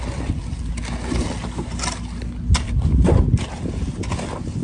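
Hoe scraping and chopping through a concrete mix on the ground, several rough strokes near the middle, over a steady low rumble.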